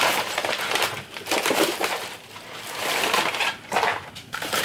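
Rustling and crinkling of a bubble-lined kraft padded envelope as packaged items are dragged out of it, in irregular bursts.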